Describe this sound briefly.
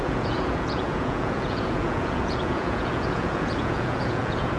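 Steady rush of water and general crowd din echoing through an indoor water park.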